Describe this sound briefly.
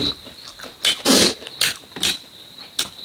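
Close-miked eating by hand: chewing and wet mouth clicks, with fingers picking food off a plate, in short, irregular sounds.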